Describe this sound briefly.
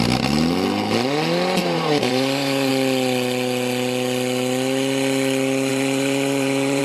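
A portable fire pump engine runs.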